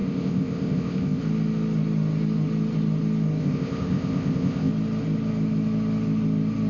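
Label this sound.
motorcycle engine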